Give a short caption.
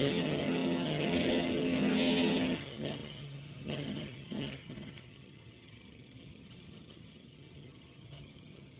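Dirt bike engines revving hard, the pitch rising and falling quickly with the throttle.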